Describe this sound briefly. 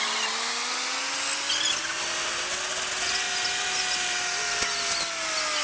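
Wheel loader's heavy diesel engine revving up under load as its bucket pushes the stuck, marble-laden truck.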